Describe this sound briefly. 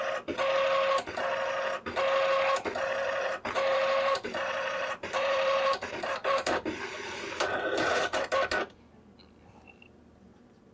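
HP ThinkJet thermal inkjet printer printing its self-test page: the print-head carriage sweeps across line after line with a steady whine, in short even passes with a brief break between each.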